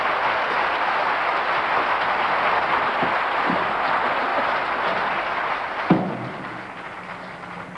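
Audience applauding, fading out about six seconds in, with a single sharp knock as it dies away.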